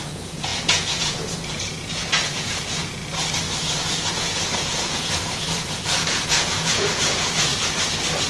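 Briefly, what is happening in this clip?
Paintbrush scrubbing on a stretched canvas: a quick run of rough, scratchy strokes with short gaps between them.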